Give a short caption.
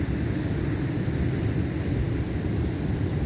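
Brown floodwater rushing over a low concrete weir and through boulders in the river below it: a steady, even rush of water.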